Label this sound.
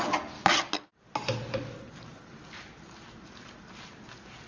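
spatula stirring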